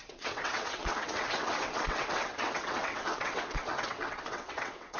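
A room full of people applauding at the close of a lecture, many hands clapping together. The applause swells within about half a second, stays loud, and fades near the end.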